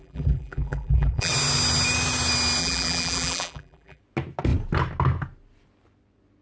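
A power drill-driver runs steadily for about two seconds. Before and after it come short knocks and clunks of metal housing parts being handled.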